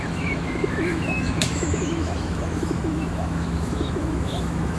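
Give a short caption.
Feral pigeons cooing in short low calls, with small birds chirping now and then. A steady low hum runs underneath, and a few sharp clicks come through.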